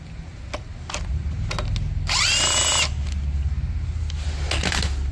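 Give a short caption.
Cordless power tool spinning a 13mm socket in several short bursts, its motor whine rising in pitch each time it speeds up, with clicks of the socket on the bolts between runs. It is undoing the bolts of the front plate on an M273 hydraulic suspension pump pulley.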